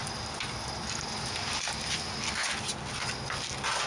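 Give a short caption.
Dry pine-needle tinder bundle rustling and crackling as it is handled to bring a friction-fire coal up to flame.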